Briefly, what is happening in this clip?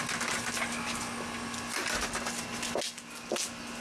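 Storm door and front door being handled, with footsteps on a porch: a string of irregular sharp clicks and knocks over a faint steady hum.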